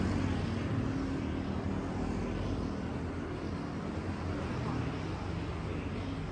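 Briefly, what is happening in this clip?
Road traffic on a city street.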